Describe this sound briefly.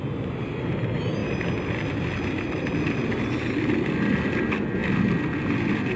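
Radio-controlled foam Skytrainer model airplane's motor and propeller whining as it throttles up for its takeoff roll and climb-out.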